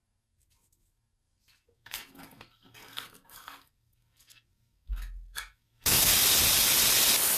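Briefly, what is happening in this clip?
Sandblaster blasting abrasive onto a small metal plate inside a blast cabinet to strip old glue and paper.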